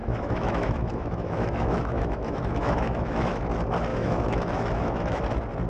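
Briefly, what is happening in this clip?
Polaris RZR side-by-side engine running at a steady pace while driving across sand, with wind rushing over the microphone.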